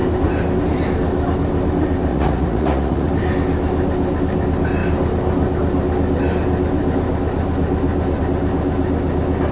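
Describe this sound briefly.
Meitetsu electric commuter train running on the line, heard from inside the front car: a steady rumble and hum, broken by a few short, sharp clicks from the wheels and rails.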